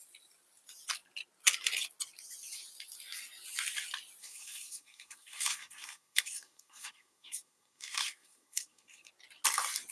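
Scissors cutting along the side seam of a thin black plastic lawn-and-leaf bag, faint irregular snips mixed with crinkling of the plastic sheet.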